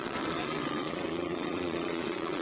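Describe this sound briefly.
Motorcycle engine running under a low, uneven throttle through deep mud, its note rising and falling as the revs change.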